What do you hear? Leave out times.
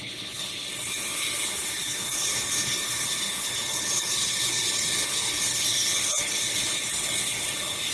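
Table saw running with a steady high whine.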